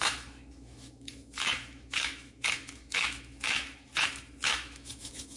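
Salt grinder twisted by hand, giving a series of short rasping grinds about two a second, with a pause in the middle, as it grinds salt.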